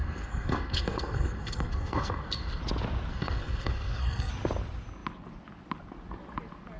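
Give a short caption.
Tennis rally on a hard court.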